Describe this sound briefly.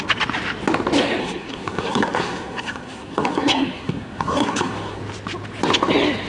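Tennis rallies on a clay court: sharp racket strikes on the ball, with players' short voiced grunts on some shots. Bursts of crowd cheering and applause break in after points.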